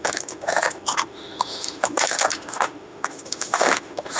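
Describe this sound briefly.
Felt-tip markers being pulled out of their plastic packaging tray and set down on a table.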